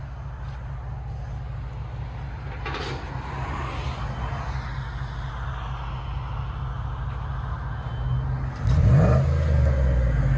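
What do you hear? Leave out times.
2011 Ford F-150's 5.0 L Coyote V8, exhausting through a single 3-inch system with the resonator kept and a Flowmaster Outlaw muffler, idling steadily.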